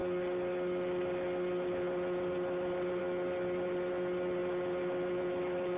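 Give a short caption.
Atlas Copco Boltec rock-bolting rig running: a loud, steady machine drone with a strong, unwavering pitched hum, no revving or change in speed.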